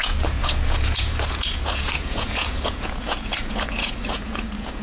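Chewing of a mouthful of spicy braised pork large intestine, with irregular sharp clicks a few times a second.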